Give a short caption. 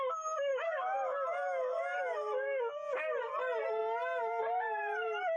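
Several Siberian huskies howling together, long wavering howls overlapping at different pitches.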